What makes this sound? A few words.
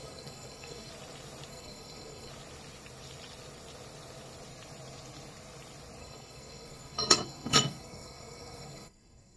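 frying pan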